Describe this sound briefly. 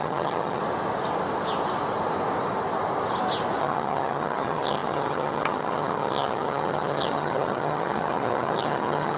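Outdoor ambience.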